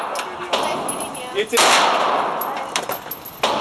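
9mm Glock 19C pistol, a ported compact, fired on an indoor range: a few sharp shots about a second apart, each followed by a long echo off the range walls.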